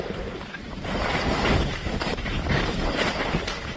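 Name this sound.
skiing wind noise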